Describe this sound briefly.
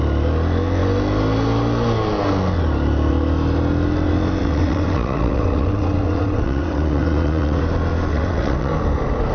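Motorcycle engine running as the bike rides along, steady and loud.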